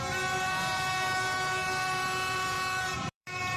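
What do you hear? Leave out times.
Many vehicle horns honking at once at different pitches, long overlapping blasts, over the din of a street crowd on motorbikes.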